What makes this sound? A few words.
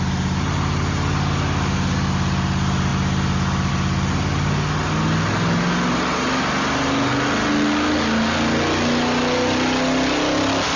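engine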